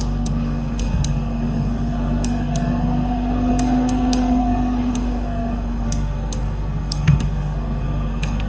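Irregular clicks of a computer mouse and keyboard, about two a second, over a steady low hum; one louder knock about six and a half seconds in.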